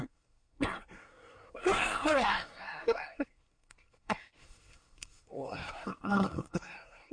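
A man coughing and clearing his throat in several bouts, mixed with laughter.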